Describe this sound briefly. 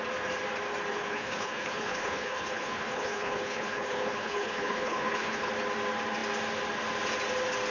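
Electric trolleybus running at a steady speed, heard from inside at the front: an even hum with several fixed tones from its electric drive over the noise of the tyres on the road.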